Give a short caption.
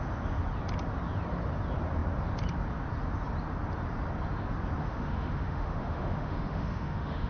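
Steady low rumble of outdoor city ambience.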